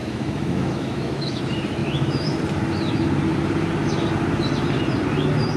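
Small birds chirping in short, repeated calls, starting about one and a half seconds in, over a steady low engine hum that grows slightly louder toward the end.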